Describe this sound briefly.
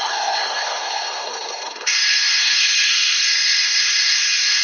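A benchtop bandsaw running and cutting a small wooden piece, in several abruptly joined stretches.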